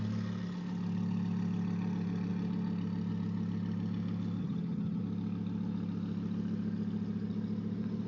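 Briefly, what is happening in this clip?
Audi R8's naturally aspirated 5.2-litre V10 idling steadily through a newly fitted B-Rogue titanium valved aftermarket exhaust.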